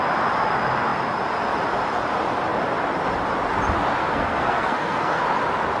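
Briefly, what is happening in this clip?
City traffic ambience.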